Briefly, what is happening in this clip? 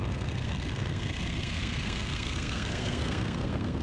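Boeing Stearman biplane's radial engine and propeller running steadily in cruise flight, heard loud from the open cockpit with wind rushing past.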